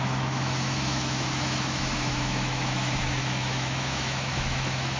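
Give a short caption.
Hako City Master compact tool carrier running steadily while its front rotary brush sweeps snow.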